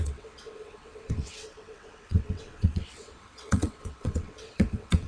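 Computer keyboard being typed on: a slow, uneven run of about a dozen separate key presses.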